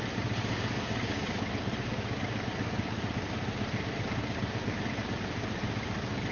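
A car engine idling steadily: an even, low hum.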